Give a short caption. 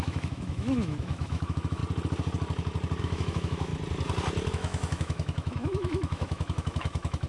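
Royal Enfield single-cylinder motorcycle engine running at low revs with a steady, even thump, the bike riding slowly over a loose stony track.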